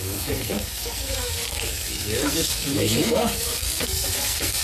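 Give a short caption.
Marinated meat and potatoes sizzling on a hot stone slab over a wood fire, with scattered sharp crackles.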